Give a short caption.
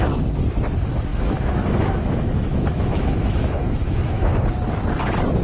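Loud, steady wind buffeting a GoPro's microphone as a BMX bike coasts fast down an asphalt road.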